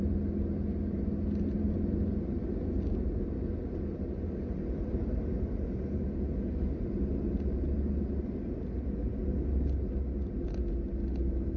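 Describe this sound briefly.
A car driving along a paved road, heard from inside the cabin: a steady low rumble of engine and tyres, with a faint engine hum that comes and goes.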